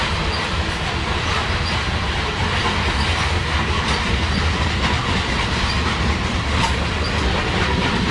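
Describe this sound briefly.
Loaded coal train's cars rolling past.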